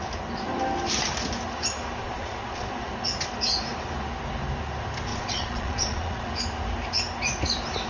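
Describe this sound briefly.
Squirrel scratching and rummaging among hazelnuts and soil in a tub.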